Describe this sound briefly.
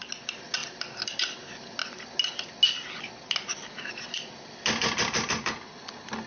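A spoon clicking and tapping against a metal skillet of thick cream sauce: scattered clinks.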